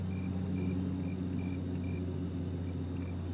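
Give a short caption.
Steady chorus of crickets and other field insects trilling.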